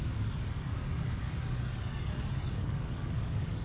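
Street ambience: a steady low rumble of road traffic with no distinct single event.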